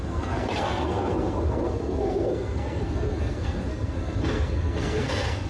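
Long-handled metal shovels scraping along a giant iron wok and turning a heavy load of stir-fried cabbage and pork, over a steady low rumble. There is a sharper scrape about a second in and a few more near the end.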